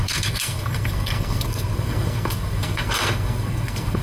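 Clicks and clatter of hands unclipping a small cooling fan and plastic parts from a Kyocera FS-4200 laser printer's chassis: a few sharp clicks at the start and a louder scrape about three seconds in, over a low steady hum.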